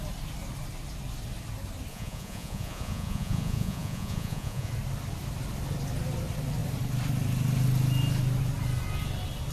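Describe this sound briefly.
Ambient street noise: a steady low traffic rumble broken by several short vehicle-horn toots, with indistinct voices in the background.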